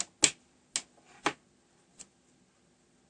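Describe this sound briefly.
Wires and alligator-clip test leads handled on a tabletop.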